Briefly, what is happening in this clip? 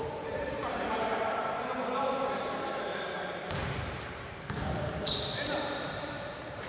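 Basketball game play on a hardwood court: the ball bouncing repeatedly, short high sneaker squeaks, and players' voices, all echoing in a large hall.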